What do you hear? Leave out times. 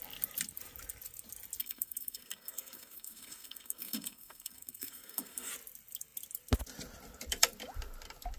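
Water splashing and trickling from the water heater's opened plumbing, mixed with irregular clicks and knocks of parts and tools being handled.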